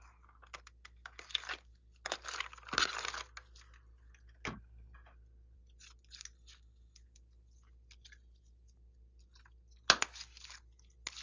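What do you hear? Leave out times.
Hand-made sounds of slime play.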